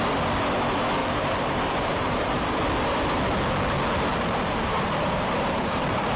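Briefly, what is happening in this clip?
Briggs & Stratton LO206 single-cylinder four-stroke kart engine running at racing speed, heard onboard, loud and steady, mixed with a dense rushing noise.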